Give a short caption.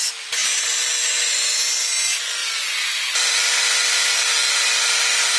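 Angle grinder with an abrasive disc grinding a steel cleaver blade forged from rebar: a steady, harsh grinding hiss over the motor's whine, changing abruptly a few times.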